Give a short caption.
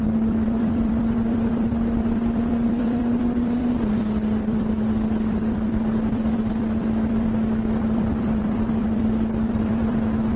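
Suzuki GSX-R1000R L7's inline-four engine running at a steady cruise, heard from the rider's position with wind rushing past.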